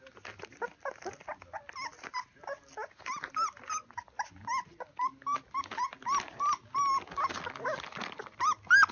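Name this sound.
puppy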